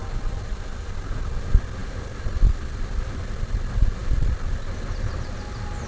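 Wind and road noise from a moving vehicle, picked up by an action camera's microphone: an uneven, gusty low rumble with no steady tone.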